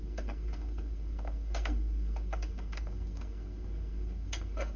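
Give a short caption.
Small, irregular clicks and taps of a jeweler's screwdriver driving the tiny screws back into the metal front plate of a Kodak Brownie Target Six-20 box camera, over a steady low hum.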